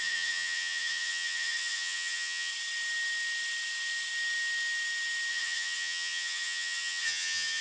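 A dust-collection vacuum runs with a steady hiss and a thin high whine. Near the end a DeWalt sliding compound miter saw spins up, cuts through stacked plywood strips, pulling the whine down slightly under load, and winds down.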